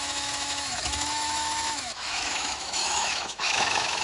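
WPL D12 RC pickup's electric drive motor and gearbox whining steadily at full throttle, with a brief dip about half a second in. The whine stops about two seconds in, and a rougher running noise of the truck's drivetrain and tyres follows.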